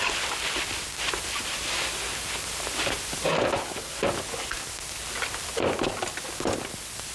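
Irregular footsteps and knocks as a man walks to a table, sits down on a wooden chair and takes off his shoes. A sharp click comes about five seconds in, and the loudest thud about six seconds in.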